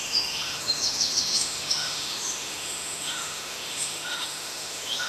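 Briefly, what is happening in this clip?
Birds chirping and calling, quietly.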